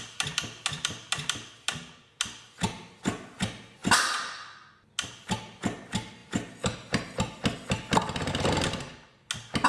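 A Suzuki GT185's two-stroke twin engine, cranked on a weak electric starter, firing in single loud pops about two to three times a second. Near the end it catches and runs roughly for about a second, dies, then catches again. The owner suspects its crankcase is flooded with oil from a leaking oil-injection pump, fouling the plugs and half-hydrolocking it.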